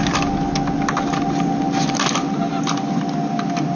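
Light clicks and taps of a plastic pool vacuum head's handle bracket being fitted onto the end of an aluminium telescoping pool pole, the sharpest pair a little after two seconds in, over a steady hum.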